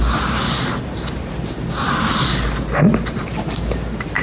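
Felt-tip marker drawing long strokes across paper, two scratchy passes of about a second each. A short vocal sound about three seconds in, then a few light ticks near the end.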